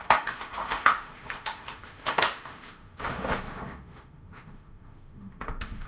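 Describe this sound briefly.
Irregular clicks, taps and rustling of hands handling cardboard hobby boxes and plastic card holders on a counter.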